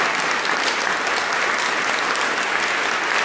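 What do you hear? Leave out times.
Audience applauding steadily, many hands clapping at once.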